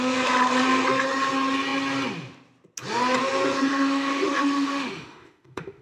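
Electric hand blender running in a steel bowl, blending gram flour and buttermilk into a smooth batter, in two runs of about two and a half seconds each; the motor's pitch drops as it winds down at the end of each run.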